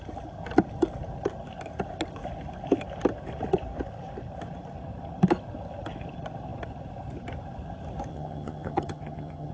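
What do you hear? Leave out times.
Floodwater whirlpooling down a cleared storm drain: a steady gurgling rush broken by irregular sharp plops and clicks.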